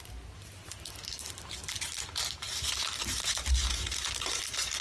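Foil wrapper of a chocolate surprise egg crinkling and tearing as it is peeled off by hand, starting about two seconds in. There is one low thump of handling partway through.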